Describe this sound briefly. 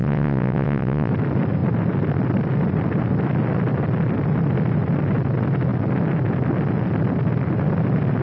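Rocket engine firing: a steady, dense rushing noise of exhaust, heaviest in the deep low end.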